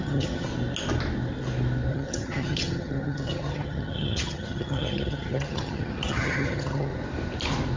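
Close-miked eating by hand: fingers squishing rice and fish curry on a plate and a mouth chewing, with scattered soft clicks and smacks over a low steady hum.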